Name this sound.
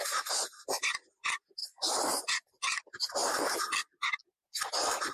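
noodle slurping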